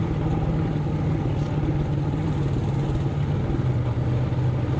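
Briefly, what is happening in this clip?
Trailmaster Hurricane 200X mini bike's four-stroke engine running steadily while riding, its note shifting slightly up and down with the throttle.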